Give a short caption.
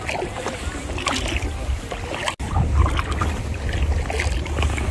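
Kayak paddle strokes dipping and splashing in lake water.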